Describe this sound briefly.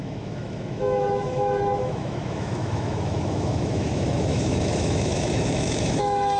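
Diesel freight locomotives passing, five units with a CN C44-9W leading.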